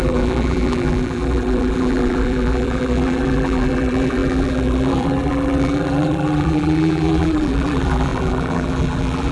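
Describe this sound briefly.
Motorcycle engine under way.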